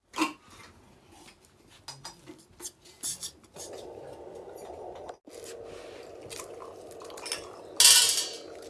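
Scattered clicks and rustles of dried maize cobs being handled over a metal plate, then a loud metallic clatter of dishes a little after seven and a half seconds in. A low steady hum runs underneath from about three and a half seconds in.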